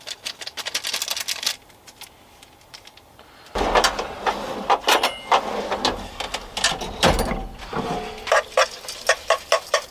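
A utensil working eggs in a cooking pan: scattered knocks and scrapes, then from about two-thirds of the way in a run of even, ringing strokes about three to four a second as the eggs are stirred.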